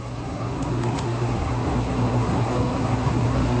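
A low, steady engine hum from a motor vehicle, growing a little louder, with two faint clicks about a second in.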